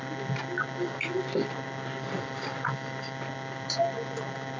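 Steady electrical hum with a few faint scattered clicks and smacks of eating: fingers mixing rice on steel plates and mouths chewing.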